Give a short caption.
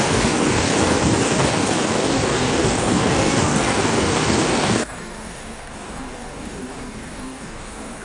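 Steady rushing noise of a river in flood under heavy rain.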